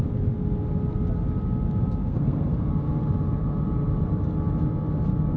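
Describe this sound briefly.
Airbus A320 cabin noise during descent: a loud, steady rumble of jet engines and airflow over the fuselage, with several steady engine tones.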